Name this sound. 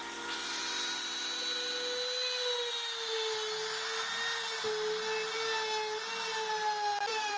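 router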